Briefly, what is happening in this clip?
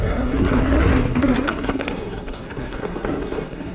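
Mountain bike rolling over a dirt trail: tyres crunching on the ground, with clattering knocks from the frame and chain over bumps.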